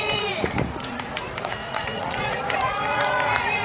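A crowd of onlookers chatting, several voices overlapping at once, with scattered sharp clicks among them.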